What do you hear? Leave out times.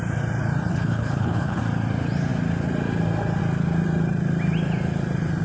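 Steady hum of road traffic, motorbikes and cars passing, with a few short high chirps over it.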